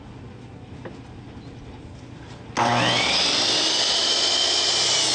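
DeWalt compound miter saw starting up about two and a half seconds in, its motor whining up to speed as the blade cuts through a rough-sawn cedar board, then winding down with a falling whine near the end.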